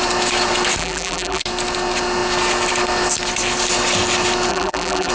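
A few faint clicks and taps of a small bolt and the ignition coil being handled by gloved hands, over a steady electrical hum.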